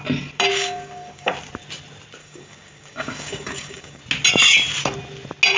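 Flat steel spatula scraping and clinking against a griddle (tawa) as a stuffed paratha is flipped and pressed, with scattered sharp clicks, a couple of them ringing briefly, and short scraping rushes about four and a half seconds in and near the end.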